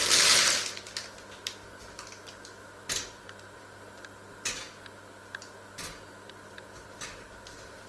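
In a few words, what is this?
plastic bag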